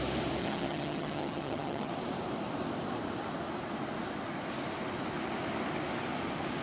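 Ocean surf breaking and washing up on a sandy beach: a steady rushing hiss.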